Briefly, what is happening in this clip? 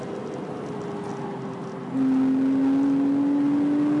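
Porsche Cayman S flat-six engine at full throttle, near 7,000 rpm in third gear, heard from inside the cabin over tyre and road noise.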